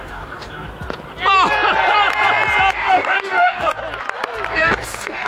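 A group of cricket fielders shouting and cheering together, starting about a second in, as the hat-trick wicket falls.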